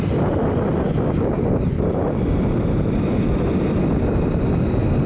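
Steady wind rushing over the microphone of a moving motorbike, mixed with the bike's running and road noise.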